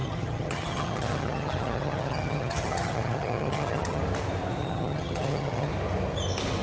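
Badminton play in a large hall: sharp, scattered racket hits on shuttlecocks and a brief squeak of court shoes about six and a half seconds in, over a steady low hum and faint chatter.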